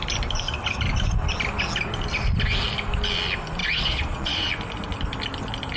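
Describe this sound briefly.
Many birds chirping continuously in a dense chorus of short calls, with a few low rumbles underneath.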